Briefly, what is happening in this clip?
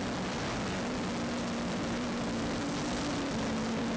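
Giant-scale model VC-10's four Wren Super Sport jet turbines and rushing air, heard from a camera mounted on the airframe in flight. A steady noise with a low hum that shifts slightly in pitch, growing gradually louder.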